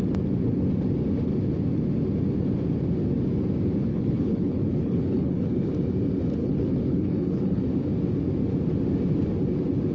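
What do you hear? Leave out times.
A Boeing 767's twin turbofan engines at takeoff power, heard inside the cabin as a loud, steady roar through the takeoff roll and lift-off, with a faint steady whine above it.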